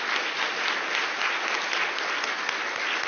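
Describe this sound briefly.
Audience applauding: a dense patter of many hands clapping.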